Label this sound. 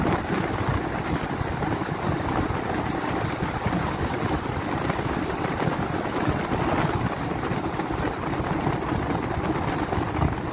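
vehicle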